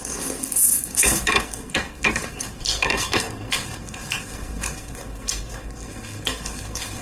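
Close-up wet crackling, clicking and slurping of raw soy-sauce-marinated shrimp (ganjang saeu) being pulled apart by gloved hands and eaten, head and shell included. Irregular sharp clicks and squelches come a few times a second.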